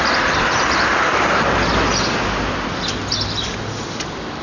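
A car passing on a wet street: tyre hiss with a low rumble swells about a second in and then fades away. A few small birds chirp briefly.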